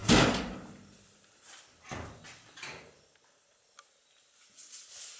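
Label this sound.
door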